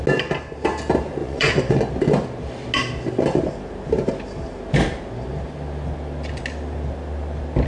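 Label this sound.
stand mixer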